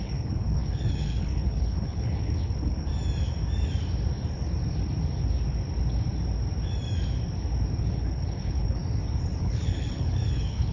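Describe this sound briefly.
Insects trilling in one steady, unbroken high note.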